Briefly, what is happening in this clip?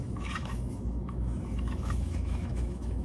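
A primer dauber wiping and dabbing wet primer onto a new PVC toilet flange, a few faint, short scratches over a low steady hum.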